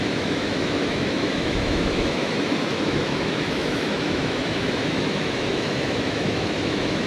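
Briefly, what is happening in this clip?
Steady rushing of a waterfall pouring into its plunge pool.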